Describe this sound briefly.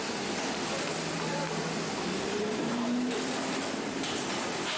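Steady shoe-factory machinery noise.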